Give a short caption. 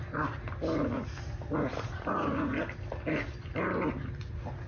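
A German shorthaired pointer puppy and a curly-coated dog growling at each other in many short bouts while play-fighting over a rawhide.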